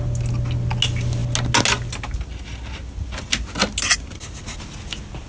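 A cat crunching and biting icicles: a series of sharp cracks and snaps, the loudest about one and a half seconds in and several more in a cluster past the middle. A low steady hum runs under the first half.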